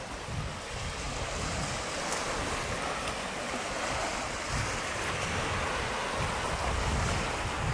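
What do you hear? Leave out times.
Small waves washing onto a sandy beach, with wind buffeting the microphone in low gusts.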